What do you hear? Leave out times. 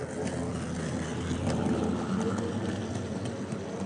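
Tenshodo HO-scale DF50 model diesel locomotive and its train running past close by: a steady small-motor hum with quick clicking of wheels on the track.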